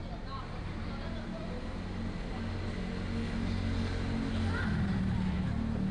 New Taipei City Art Center, Banqiao Dist. - In the hall outside the library
In the hall outside the library, Children were playing, Traffic Sound, birds sound